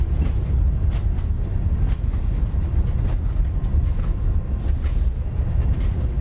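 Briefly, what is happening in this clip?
Freight cars of a mixed freight train, tank cars and boxcars, rolling past close by: a steady low rumble with frequent wheel clicks and clanks.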